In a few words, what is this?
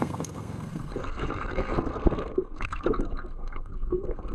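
water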